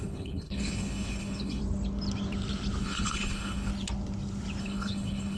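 A boat's electric trolling motor humming steadily from about half a second in, with birds chirping around it. Two sharp clicks a little past the middle come from the baitcasting reel and rod as a cast is made.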